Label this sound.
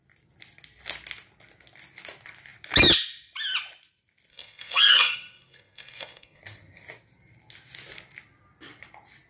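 parakeet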